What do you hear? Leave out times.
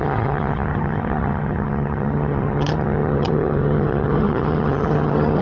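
City road traffic.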